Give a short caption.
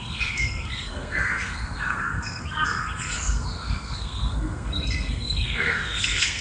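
Mixed birdsong in park woodland: several birds chirping and calling high.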